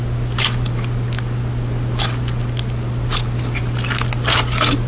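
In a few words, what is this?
slime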